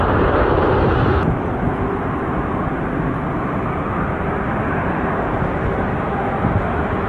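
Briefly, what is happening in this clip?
Jet airliner engines running loud and close, a steady noise with a faint whine.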